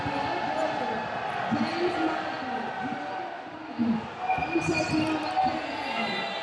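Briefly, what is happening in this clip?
Indoor arena ambience at a jiu-jitsu match.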